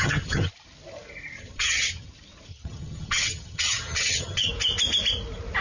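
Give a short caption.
Caged grey-cheeked bulbul (cucak jenggot) singing energetically: quick runs of short, loud notes, some with a rapid warble.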